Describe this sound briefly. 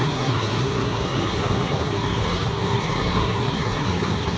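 1999 Ford Explorer's 4.0L SOHC V6 idling steadily, heard up close under the open hood. It has the rough idle that the owner traces to a vacuum leak.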